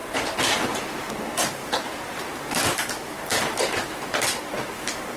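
Brown paper bag crinkling in short, irregular rustles as kittens move inside it and paw at it, the loudest crackle about two and a half seconds in.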